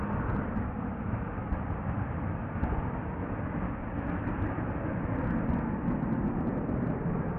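Twin jet engines of an F/A-18 Hornet running: a loud, steady rush of jet noise that holds even throughout.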